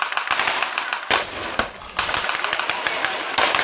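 Rapid, irregular blank gunfire from a mock battle, many overlapping sharp shots. It pauses briefly about a second in, and there is one louder bang a little before the end.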